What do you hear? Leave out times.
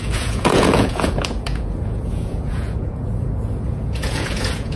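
Plastic food bags crinkling and rustling as they are handled and packed into a plastic basket, coming in bursts with short lulls between.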